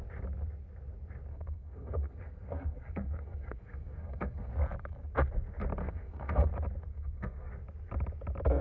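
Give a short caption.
Wind rumbling on a microphone high on a windsurfing rig's mast while sailing over chop, with frequent short knocks and splashes from the rig and the board.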